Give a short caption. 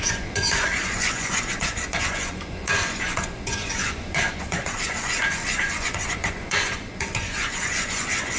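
A spoon stirring thick pumpkin bread batter in a glass bowl, with continuous scraping and frequent clinks of the spoon against the glass.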